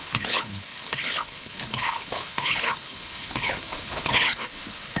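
Cut long beans and eggs sizzling in a hot oiled wok, stirred and tossed with a metal spatula that scrapes the pan in repeated strokes, about two or three a second, over a steady frying hiss.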